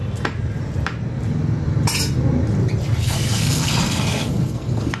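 Wet mouth sounds of a man eating rice by hand: chewing and lip-smacking close to the microphone, with a few sharp clicks and a louder, hissy stretch of wet noise in the second half.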